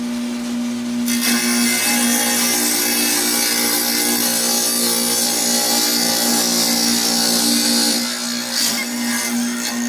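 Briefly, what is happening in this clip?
Kobalt wet tile saw cutting a firebrick.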